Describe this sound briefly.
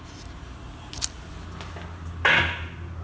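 A few faint, sharp clicks from small brass 3D-printer nozzles being handled as one is picked up, over a steady low hum.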